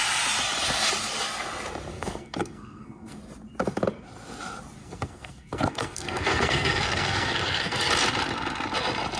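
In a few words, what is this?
packaging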